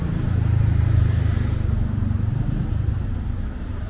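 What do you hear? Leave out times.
A motor vehicle passing close by.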